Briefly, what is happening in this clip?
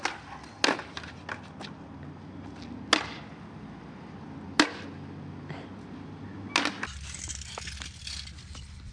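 Skateboard being ridden on concrete: wheels rolling, with many sharp clacks from the board popping and landing. The background changes abruptly several times between takes.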